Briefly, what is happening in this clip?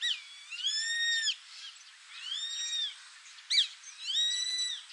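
Calls of several birds of prey edited back to back.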